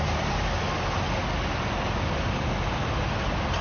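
V8 engines of a line of Corvette convertibles, with a police motorcycle among them, running at low speed as the cars creep forward: a steady low engine rumble.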